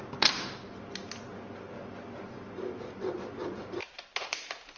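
A tool rasping steadily on an MDF board for about four seconds, then stopping, followed by a few light clicks and taps.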